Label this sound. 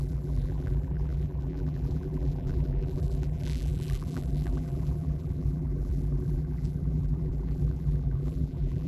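car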